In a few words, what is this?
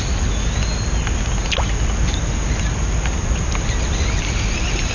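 outdoor ambience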